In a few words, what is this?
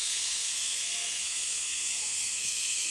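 steam hiss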